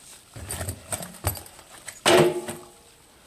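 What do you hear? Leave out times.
Handling noise from a wet fabric pencil case being turned over by hand against a washing machine's steel drum: soft rustles and light knocks.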